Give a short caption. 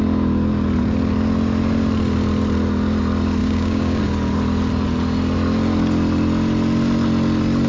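ATV engine running at a steady, even pitch while the quad is ridden.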